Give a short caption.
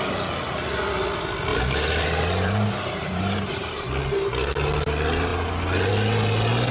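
Engine of an off-road 4x4 competition vehicle revving in short, uneven surges.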